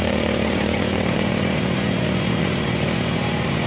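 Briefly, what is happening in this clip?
Small engine of a rice harvester running steadily at a constant speed, without revving up or down.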